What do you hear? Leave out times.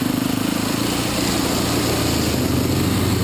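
Dirt bike engine running close to the microphone, heard from the rider's own bike, its pitch wavering a little over a rushing noise.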